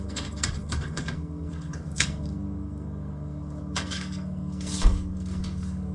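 Metal knife and fork clicking and scraping against a roasting pan while cutting up braised beef: a quick run of clicks at first, then scattered ones, with one dull thump about five seconds in.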